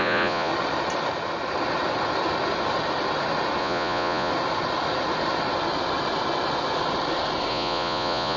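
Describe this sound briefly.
Gas blowtorch burning steadily, a constant rushing hiss from the flame.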